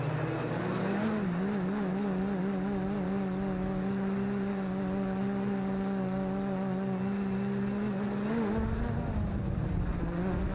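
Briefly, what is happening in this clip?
XK X380 quadcopter's motors and propellers buzzing steadily in flight, as heard from the drone's own camera; the pitch wavers and shifts as the throttle changes. At times a low rumble of wind buffets the microphone.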